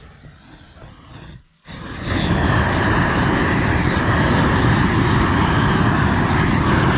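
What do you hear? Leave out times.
Gas torch burner burning with a loud, steady rush of flame, as used to melt Izogam bitumen roofing membrane onto a roof.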